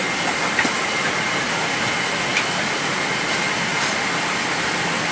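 Steady rushing hiss of a Boeing 777-300ER cabin's air-conditioning and ventilation with the aircraft at the gate, carrying a faint, steady high-pitched whine. A few light clicks sound over it.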